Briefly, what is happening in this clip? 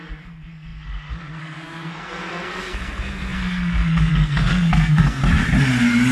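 Hyundai i20 R5 rally car's turbocharged four-cylinder engine revving hard as it drives past close by. The pitch climbs with acceleration and dips at each gear change or lift-off, with sharp exhaust crackles.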